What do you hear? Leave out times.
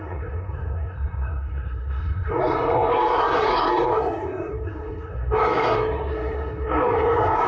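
Amtrak GE P42DC locomotive's air horn sounding a chord in a series of long and short blasts, about ten of them, the long-long-short-long crossing warning repeated for successive road crossings as the train approaches. A steady low rumble runs underneath.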